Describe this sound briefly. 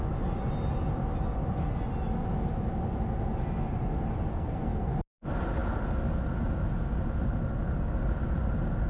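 Steady road noise inside a moving car at highway speed.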